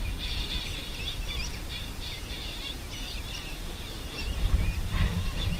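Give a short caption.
King penguin colony calling: a steady chatter of many distant birds.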